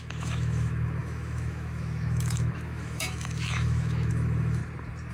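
A metal spoon clinking against a plate and a steel jug a few times as chopped watermelon is scooped and stirred into milk, over a steady low hum.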